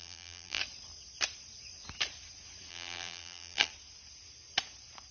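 Machete blows striking thorny jurema branches: about five sharp, irregular chops. A steady high insect chirr runs underneath.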